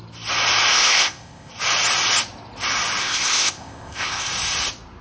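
Air hissing out of a Honda SH150i scooter's front tyre valve in five short bursts, each under a second. The air is being let out in small bursts to bring the overinflated tyre down to about 30 psi.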